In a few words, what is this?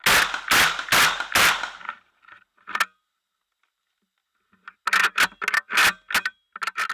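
gunshots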